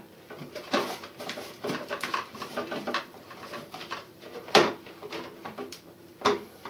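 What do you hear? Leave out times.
Irregular plastic clicks, taps and knocks of a reverse osmosis filter housing and cartridge being handled as a new sediment filter is fitted and seated in place.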